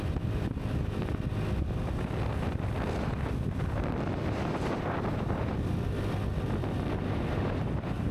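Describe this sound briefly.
Honda scooter's engine running steadily at riding speed, mixed with heavy wind rush on the microphone.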